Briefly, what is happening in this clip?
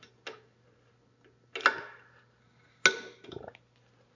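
Hand-tapping a 12 mm thread into a blind hole in a cast-iron casting with a bar tap wrench.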